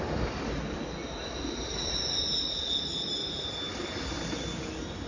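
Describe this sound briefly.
Metrolink bi-level commuter train arriving and passing close by, its wheels squealing.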